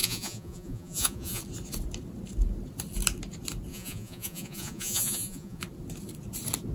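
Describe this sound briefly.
Origami paper being folded and creased by hand.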